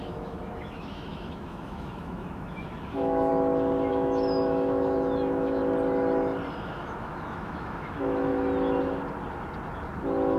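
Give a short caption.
Freight locomotive's multi-chime air horn blowing a long blast, a short one and another long one, the pattern of a grade-crossing horn signal.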